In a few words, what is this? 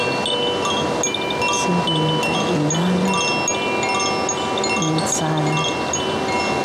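wind chime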